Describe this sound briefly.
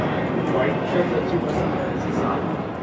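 Indoor shop room noise: a steady hiss with faint, indistinct voices in the background.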